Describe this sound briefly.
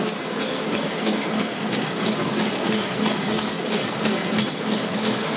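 Nanjiang HD-200 roll-fed square-bottom paper bag making machine running, a steady mechanical hum with a fast, even clacking rhythm.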